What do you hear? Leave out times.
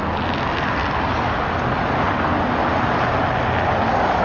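Steady city street traffic: cars driving past in a continuous wash of engine and tyre noise that swells and eases gently.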